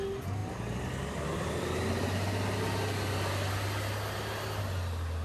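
A bus engine running as the bus pulls away from the stop: a low, steady drone that steps up in pitch a second or two in, then holds.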